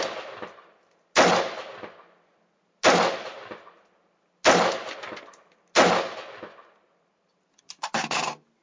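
Stag Arms AR-15 rifle in .223 firing five single shots in slow, aimed succession, about one and a half seconds apart, each shot ringing out for about a second. A brief clatter of clicks follows near the end.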